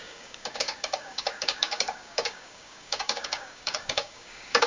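Computer keyboard typing: short runs of keystrokes with brief pauses between them, and a louder pair of key presses near the end.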